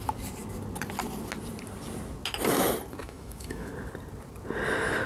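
Small clicks and ticks of fingers working an old BSA Bantam rotary switch apart, its spring-loaded ball-bearing detent inside. A louder brief rasp comes about two and a half seconds in, and a softer one near the end.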